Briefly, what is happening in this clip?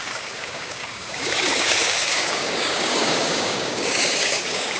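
Ocean surf: waves washing in and drawing back.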